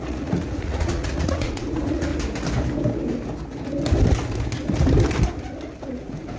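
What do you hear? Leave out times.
Domestic pigeons cooing continuously in a group, a low wavering burble, with several short sharp knocks or flaps scattered through it.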